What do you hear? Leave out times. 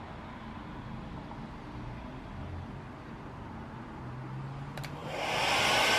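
Loud steady rush of air from a blower, with a motor whine that rises and settles as it starts, driving a small model toroidal axial propeller to spin.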